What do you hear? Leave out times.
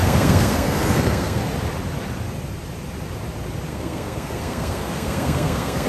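Sea surf breaking and washing in among boulders on a rocky shore.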